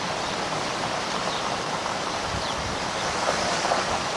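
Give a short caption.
Steady wind rush on the microphone and road noise from a moving car.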